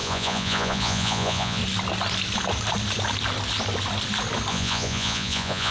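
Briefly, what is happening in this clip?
Outdoor forest ambience: a steady low rumble with many small scattered crackles and rustles, and a thin, steady high-pitched tone over the top.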